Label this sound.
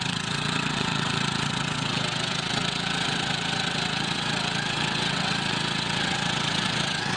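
lawn mower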